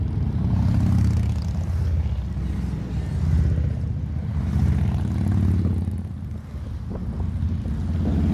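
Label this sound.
motorcycles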